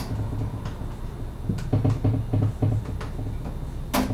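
Dry-erase marker writing on a whiteboard: a run of short scratchy strokes and clicks of the tip on the board, with a sharper knock about three and a half seconds in, over a steady low room hum.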